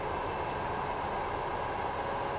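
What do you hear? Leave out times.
Running sound of a Kintetsu 1000 series electric train heard from inside the car: a steady rumble of the train in motion.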